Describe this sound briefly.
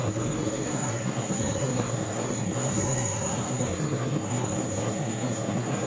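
Steady jet engine noise with a constant whine, neither rising nor fading.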